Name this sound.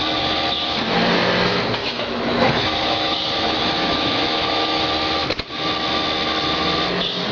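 sewing machine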